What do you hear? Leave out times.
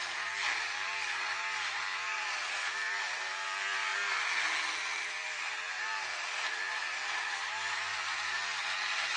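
Electric razor buzzing as it shaves a face, the pitch of the buzz wavering slightly up and down.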